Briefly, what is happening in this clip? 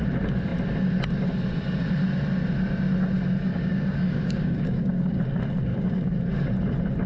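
A vehicle engine running at a near-constant speed: a loud, continuous drone with a steady pitch.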